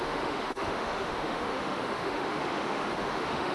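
Floodwater of the Beas river rushing steadily over a boulder bed. The sound drops out briefly about half a second in.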